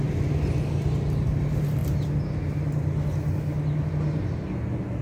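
Distant city traffic rumble with a steady low hum that weakens about four and a half seconds in.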